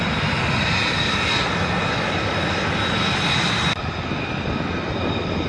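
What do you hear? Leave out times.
F-35B Lightning II single jet engine (Pratt & Whitney F135) running as the jets roll out and taxi: a steady roar with a high-pitched whine on top.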